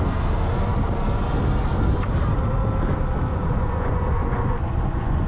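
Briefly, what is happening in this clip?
Riding noise on a Talaria Sting R MX4 electric dirt bike: heavy wind rumble on the rider's microphone and a faint whine that drifts up and down in pitch as the speed changes.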